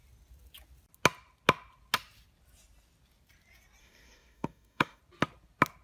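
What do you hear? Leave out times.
A wooden stake being hammered into the ground with a chunk of wood to make a spit support.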